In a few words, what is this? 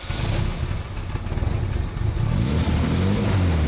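car engine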